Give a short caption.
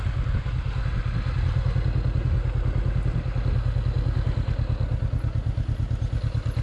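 Honda CB500X's 471 cc parallel-twin engine running steadily as the bike rides a rough dirt trail.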